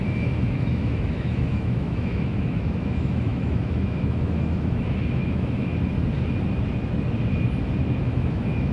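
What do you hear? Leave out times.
An N700S Shinkansen running, heard from inside the passenger car: a steady low rumble and rush with a thin high whine that slowly rises in pitch.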